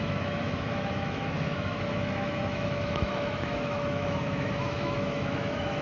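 Tractor engine running steadily, heard from inside the cab, with a constant whine over it and a single click about three seconds in.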